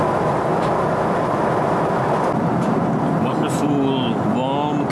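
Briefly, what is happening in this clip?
Steady in-flight cabin noise of a Boeing 777-300ER: the rush of airflow and engines.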